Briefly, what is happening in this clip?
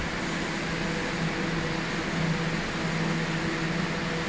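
Steady hum of a cold store's refrigeration and air-circulation fans, a low drone with fainter higher tones above it over a hiss of moving air.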